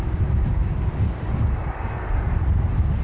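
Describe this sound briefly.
Boeing 747-400's four turbofan engines running at low taxi power.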